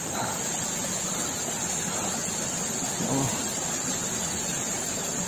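Steady rush of water from a small waterfall splashing down a rock face, with a faint voice briefly heard twice.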